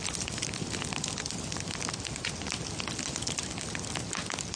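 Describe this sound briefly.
Wood fire crackling, with sharp irregular pops from burning logs in a cast-iron wood stove.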